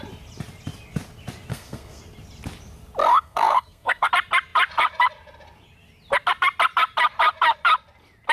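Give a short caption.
Wild turkey gobbling.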